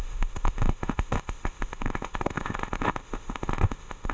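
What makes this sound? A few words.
siren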